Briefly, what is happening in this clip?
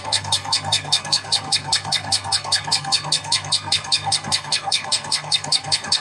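Cummins PT injector flow test bench running an automatic test.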